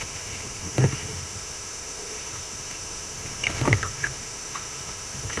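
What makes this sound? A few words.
kayak splashing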